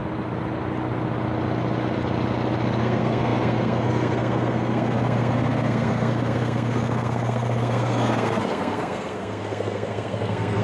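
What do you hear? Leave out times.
Heavy diesel semi-trailer trucks in a convoy driving past one after another. Each truck's engine drones steadily and swells with a rush of tyre and wind noise as it goes by, several times over.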